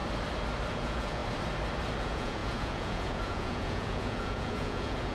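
B&W two-stroke marine main engine running, at about 51 rpm, making a loud, steady engine-room din with no let-up.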